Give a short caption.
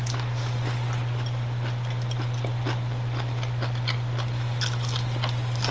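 Close-miked chewing: soft, scattered mouth clicks and smacks over a steady low hum.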